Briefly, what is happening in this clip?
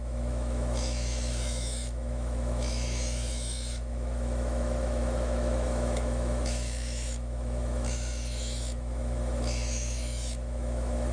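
DeWalt bench grinder running with a steady motor hum while the bevel of a steel block plane blade is ground on the wheel in repeated single passes.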